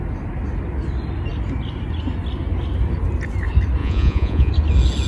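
Water birds calling faintly over a steady low rumble of wind on the microphone, with a short, harsh call near the end.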